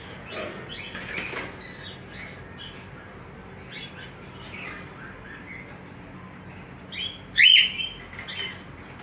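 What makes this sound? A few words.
budgerigar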